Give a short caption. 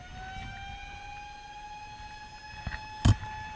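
A siren wailing.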